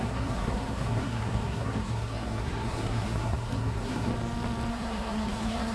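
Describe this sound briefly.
Multirotor drone's electric motors and propellers humming steadily, picked up by the camera on the drone itself, with wind buffeting the microphone.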